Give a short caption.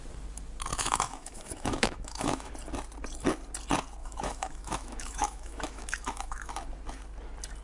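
Close-miked crunching bites into frozen jelly and ice cubes, with irregular sharp cracks between stretches of chewing.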